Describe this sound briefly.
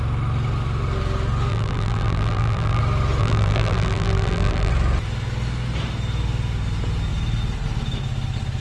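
Riding mower's engine running steadily while cold with the choke on.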